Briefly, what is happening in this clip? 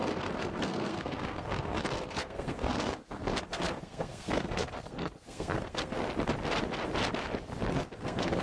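Strong, gusty wind blowing across the microphone.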